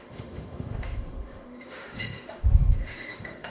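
Metal clinks and dull knocks as a gas stove's burner mounting plate is worked loose and lifted out of the stove's metal frame, with the loudest thump about three seconds in.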